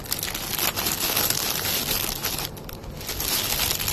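Clear plastic packaging crinkling and crackling as cellophane-wrapped makeup brushes are handled and spread out, with a brief lull about three seconds in.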